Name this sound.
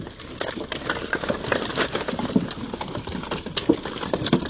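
firewood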